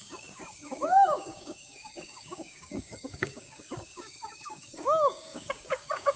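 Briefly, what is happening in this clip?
Outdoor animal calls.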